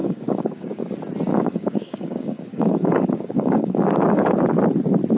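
Wind buffeting the microphone: a rough, gusty rumble that is low at first and grows stronger from about halfway, loudest near the end.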